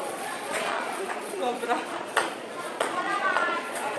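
Table tennis ball clicking off paddles and the table during a casual rally: about six sharp ticks at uneven intervals, over voices chattering in the background.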